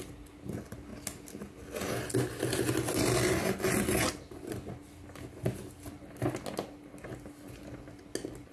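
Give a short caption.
A knife cutting through packing tape and cardboard on a heavily taped shipping box: scattered scratches, scrapes and clicks.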